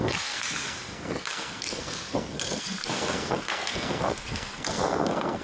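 Inline hockey skates striding fast across an indoor rink floor, with sharp strokes about twice a second over a steady rolling noise.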